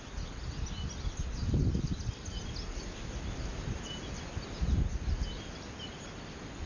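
American goldfinches giving many short, high chirping calls, over wind buffeting the microphone in gusts.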